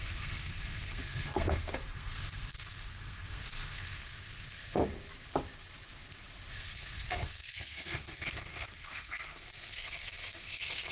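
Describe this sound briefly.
Pancake batter sizzling in hot fat in a frying pan.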